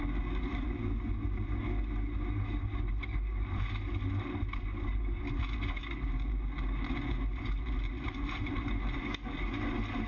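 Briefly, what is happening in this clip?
Subaru Impreza rallycross car's turbocharged flat-four engine pulling hard at racing speed, heard from inside the caged cabin. The engine and road noise are loud and nearly constant, with two brief dips in loudness.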